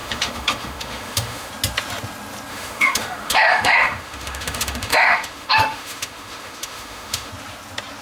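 Puppies play-fighting, with about five short, sharp yaps and barks between about two and a half and five and a half seconds in. Light scattered clicks run beneath them.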